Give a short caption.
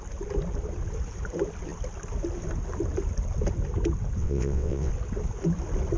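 Wind buffeting the microphone in uneven gusts, with water splashing and gurgling along the hull of a 12-foot flat-iron skiff sailing downwind.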